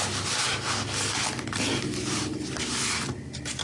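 Soft rustling and scuffing from a planner folio's clear plastic pockets and sticker sheets being opened and handled, a series of brief rustles one after another.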